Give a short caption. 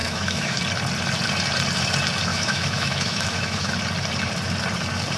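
Pandan-leaf-wrapped chicken parcels sizzling steadily as they deep-fry in a small saucepan of hot oil, over a low steady hum.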